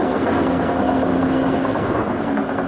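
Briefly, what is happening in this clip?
Heavy diesel machinery on an earthworks site: a Caterpillar 390D hydraulic excavator and a crawler dozer running with a steady hum.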